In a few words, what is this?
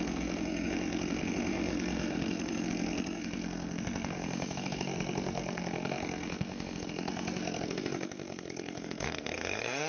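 chainsaw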